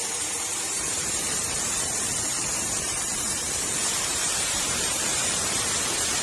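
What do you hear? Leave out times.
Rice milling machine running with rice grains pouring through it.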